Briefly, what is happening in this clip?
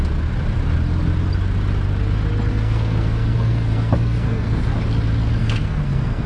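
4x4 vehicle's engine running steadily under load while it drives over rough, rocky ground, with a few sharp knocks from the bumps.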